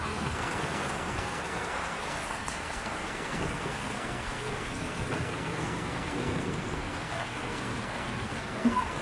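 Heavy rain pouring steadily, an even hiss of rain on wet ground and surfaces. A brief, sharper sound cuts through about nine seconds in.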